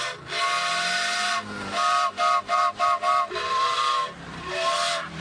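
Old Russian fire truck's siren horn sounding in pitched blasts: a long note, then a quick run of about five short toots, then more notes switching between a lower and a higher pitch.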